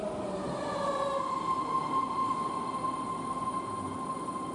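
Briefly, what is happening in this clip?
BART legacy-fleet electric train running into a station platform: steady wheel-on-rail rumble under a whine that falls slowly in pitch as the train slows.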